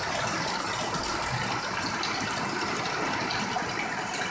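Heavy tropical rain falling steadily onto standing water and concrete.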